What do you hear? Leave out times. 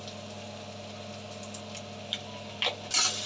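A steel spatula scraping and clicking against a steel kadhai while onions, chillies, curry leaves and turmeric sizzle in hot oil.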